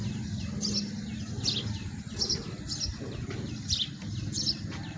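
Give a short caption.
Cow being hand-milked.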